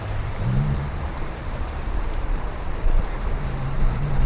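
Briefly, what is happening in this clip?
Wind buffeting the microphone with a low rumble, over an engine drone.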